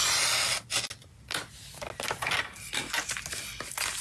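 Paper trimmer blade sliding down its track through card stock, a short scraping hiss that fades within the first second. Then a sharp click and light taps and rustles as the cut paper is handled on the trimmer.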